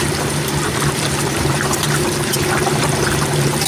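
Tomato fish-curry broth boiling hard in a pan, a steady bubbling over a low hum, with a few faint ticks and one sharper click near the end.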